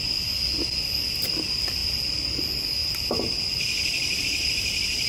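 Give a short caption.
Steady chirring of night insects, with a few sharp clicks of peanut shells being cracked open by hand.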